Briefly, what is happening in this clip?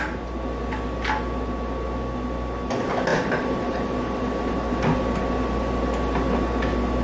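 A steady machine hum runs throughout, with a few sharp knocks and clinks of kitchenware spread through it.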